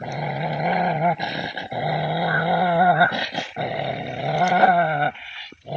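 Dog growling in long, continuous stretches, broken by several short pauses.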